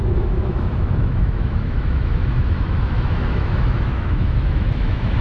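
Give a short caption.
Car being driven through town streets.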